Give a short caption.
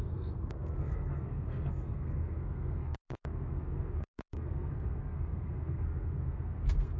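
Steady low road and engine noise of a car cruising, heard from inside the cabin.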